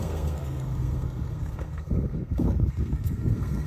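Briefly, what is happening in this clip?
GMC Sierra pickup truck driving past and away.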